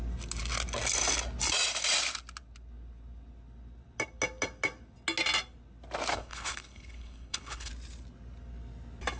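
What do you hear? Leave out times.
Metal door hardware (antique lock trim and knob pieces) clinking and clattering against each other as it is handled, in short runs of rapid clinks with pauses between.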